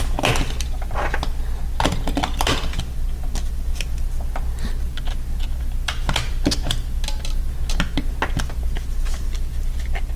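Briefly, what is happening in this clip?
Hands handling a small plastic RC car remote control: scattered clicks and taps of plastic parts being pressed and fitted together.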